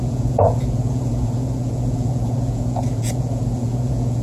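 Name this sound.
computer sound effect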